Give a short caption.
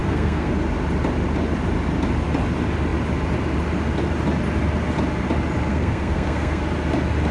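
Diesel passenger train at a station platform.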